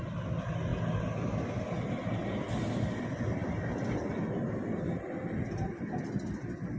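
Two heavy diesel tanker trucks driving past close by one after the other: engine rumble and tyre noise on the road, swelling about a second in and easing slightly near the end.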